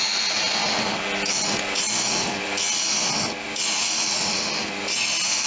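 Homemade forged bowl gouge cutting green oak spinning on a wood lathe: a loud hissing shear in about six passes of up to a second or two each, with short breaks between them. The lathe hums faintly underneath.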